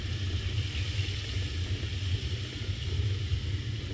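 Steady rumbling wind on a bicycle-mounted camera's microphone while riding, mixed with tyre and road noise.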